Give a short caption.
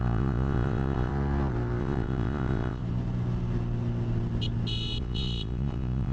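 Yamaha R15 V4's single-cylinder engine breathing through an aftermarket exhaust.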